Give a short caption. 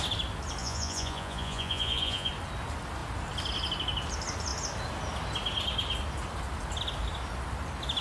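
Steady rain hiss with songbirds chirping over it.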